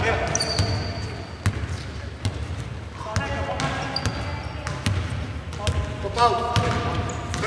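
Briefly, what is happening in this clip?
Basketball being dribbled on a hardwood court, repeated bounces echoing in a large, near-empty arena, mixed with players' voices calling out on court.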